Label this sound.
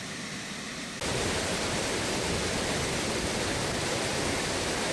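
waterfall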